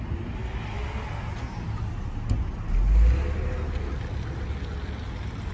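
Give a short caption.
A police patrol SUV driving off slowly: a steady low engine and tyre rumble.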